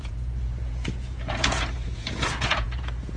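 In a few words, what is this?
voice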